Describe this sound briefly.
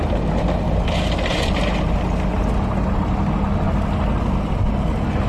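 Steady low hum of a running engine.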